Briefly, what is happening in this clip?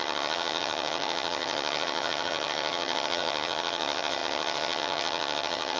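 Victoria Nuzstitch ZZ-570 electric sewing machine stitching at a short stitch length. A few light clicks come first.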